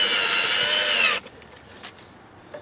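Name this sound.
drill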